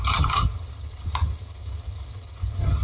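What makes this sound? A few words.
keyboard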